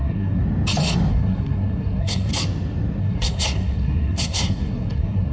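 Horizontal pneumatic piston filling machine's air valves venting: one loud hiss about half a second in, then three pairs of short, sharp air puffs about a second apart, over a steady low hum.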